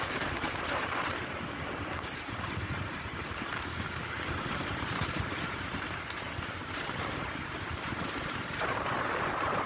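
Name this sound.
wind noise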